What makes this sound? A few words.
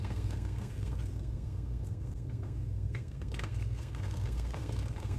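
gym chalk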